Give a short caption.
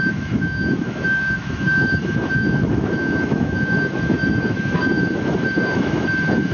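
Diesel engine of a heavy road-building machine running.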